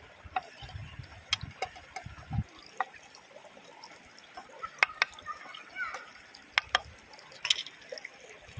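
Kitchen knife scraping and tapping on a wooden cutting board as chopped green chilies and sliced shallots are pushed off into a wooden bowl, giving scattered sharp clicks. Under it, the steady trickle of a shallow rocky stream.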